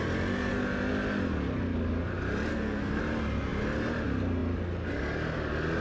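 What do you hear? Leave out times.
Can-Am Renegade ATV's V-twin engine running under way, its pitch rising and falling again and again as the throttle is opened and eased off.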